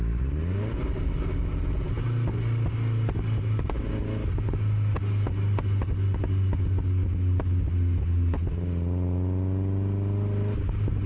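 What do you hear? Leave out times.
1969 Alfa Romeo Spider 1750's twin-cam four-cylinder engine through an Alfaholics exhaust, pulling through the gears.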